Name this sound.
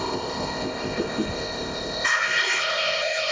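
siren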